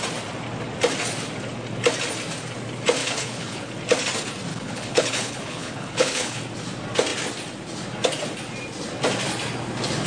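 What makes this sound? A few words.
factory machine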